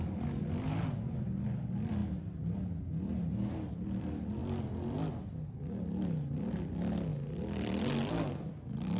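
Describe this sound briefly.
UTV engine revving hard on and off the throttle, its pitch rising and falling over and over.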